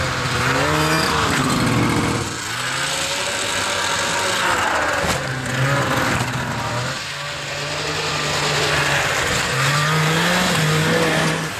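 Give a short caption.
Vintage two-stroke snowmobile engines running at speed.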